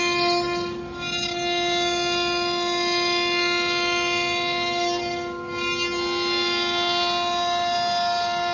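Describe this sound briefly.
CNC router spindle running at high speed with a steady whine, routing the profile into cabinet door panels.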